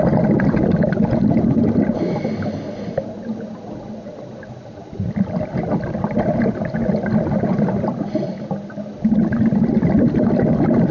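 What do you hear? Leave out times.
A scuba diver breathing underwater through a regulator.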